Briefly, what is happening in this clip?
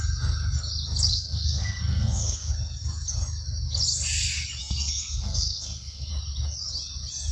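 Forest ambience: many short bird chirps scattered throughout over a steady high-pitched insect drone, with a steady low rumble underneath.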